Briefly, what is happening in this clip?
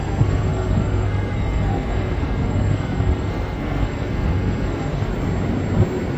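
A metro train pulling out of the platform with a loud, dense rumble.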